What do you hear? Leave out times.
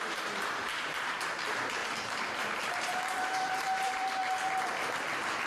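Audience applauding steadily, many hands clapping.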